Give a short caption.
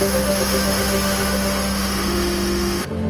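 Steady, loud running drone of a Jenbacher biogas engine driving its generator, a deep hum under a hiss.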